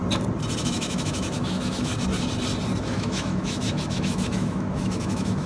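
Green Scotch-Brite scouring pad rubbed rapidly back and forth by hand over the finned black housing of an LED spotlight, scuffing off the original finish to key it for paint. A steady low hum runs underneath.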